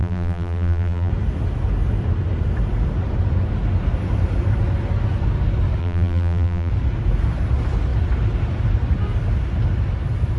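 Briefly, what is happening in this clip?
Steady low rumble of a car driving through a flooded street, heard from inside the cabin: engine and tyres running through shallow floodwater.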